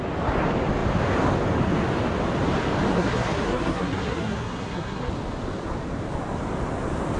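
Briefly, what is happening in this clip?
Small waves breaking and washing up a sandy beach, with wind buffeting the microphone.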